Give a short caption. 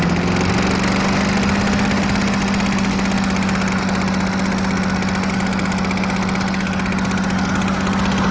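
Victa Mustang 160cc two-stroke lawn mower engine running steadily at full throttle.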